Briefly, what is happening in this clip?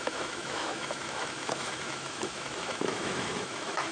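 Small screwdriver driving screws back into the metal frame of a Lenovo IdeaPad Y470's LCD panel: faint, scattered clicks and ticks of the bit and the screws, with a few sharper taps.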